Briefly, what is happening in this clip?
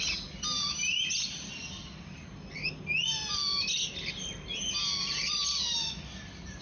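A flock of lories and rainbow lorikeets chirping and squeaking, many short high calls overlapping throughout.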